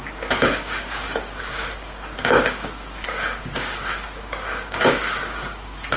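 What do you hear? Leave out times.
Kitchen knife cutting red chili on a wooden cutting board.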